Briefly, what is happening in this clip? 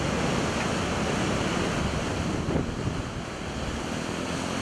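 Large ocean waves breaking and washing over shoreline rocks below a seawall, a steady rush of surf and churning foam, with wind on the microphone. Two brief sharp knocks stand out.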